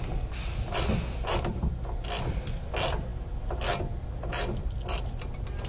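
Socket ratchet clicking as it turns a nut onto a 3/4-inch yoke bolt on a trailer hitch head, with short sharp clicks about twice a second, unevenly spaced.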